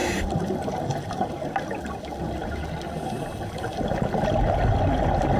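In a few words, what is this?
water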